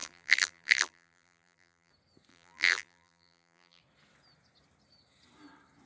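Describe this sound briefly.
Nili-Ravi buffalo calves snorting close by.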